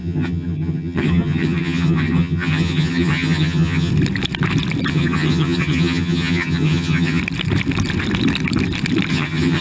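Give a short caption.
River water sloshing and gurgling against a camera held at the surface.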